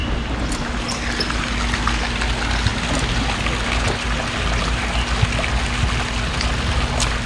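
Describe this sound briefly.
Water running and trickling steadily in a ditch.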